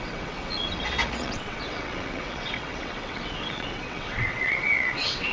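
Birds chirping faintly over steady outdoor background noise, with a single short click about a second in.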